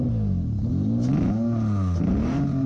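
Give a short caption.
Honda J35 3.5-litre V6 running just after a fresh start.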